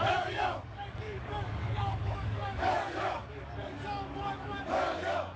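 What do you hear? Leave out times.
Football team in a tight huddle shouting together.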